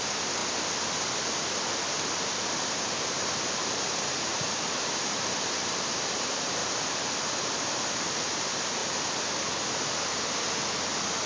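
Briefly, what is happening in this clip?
Steady rush of water falling in sheets down the walls of the 9/11 Memorial's North Pool, a man-made waterfall, unchanging throughout.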